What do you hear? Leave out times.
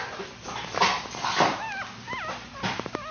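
Newborn Poodle-Pomeranian puppies squeaking and whimpering as they nurse.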